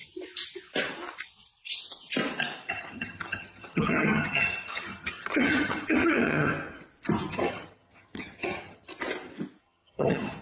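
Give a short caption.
People eating noisily at a table: noodles slurped and food chewed.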